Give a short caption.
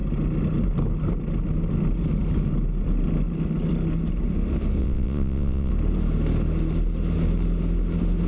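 Briggs & Stratton LO206 single-cylinder four-stroke kart engine running hard at racing speed, heard close from on board the kart.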